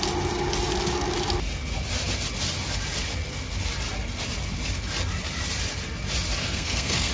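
Fried rice sizzling in a pan over a steady hum that cuts off suddenly about one and a half seconds in. Then thin disposable plastic food gloves rustling and crinkling as they are handled and pulled on.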